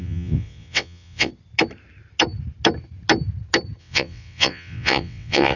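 Hammer striking steel hardware, a bolt and hinge strap set on a cedar post, in about eleven even blows roughly two a second, each with a short metallic ring, starting about half a second in.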